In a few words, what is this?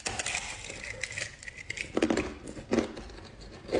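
ice crunching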